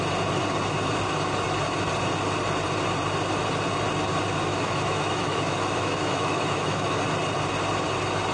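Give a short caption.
Hot-air rework station blowing steadily while a BIOS chip is desoldered from a laptop motherboard: an even rushing noise with a faint hum in it.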